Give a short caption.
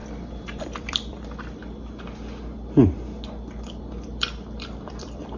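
Close-up chewing and mouth sounds of a person eating a lemon drop mangosteen fruit: scattered small wet clicks and smacks.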